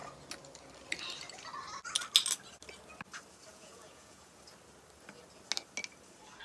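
Scattered light clinks and knocks of tableware: a glass with ice set back on the table, then a wooden spoon and chopsticks tapping a ceramic bowl as a cold acorn-jelly soup is stirred. The loudest clatter comes just under two and a half seconds in.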